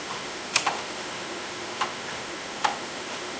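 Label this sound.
clock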